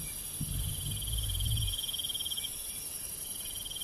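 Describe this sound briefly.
Insect chorus.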